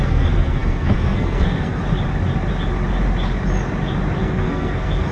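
Off-road 4x4's engine running with a steady low rumble as the vehicle crawls along a rough trail. A short high chirp repeats about three times a second over it.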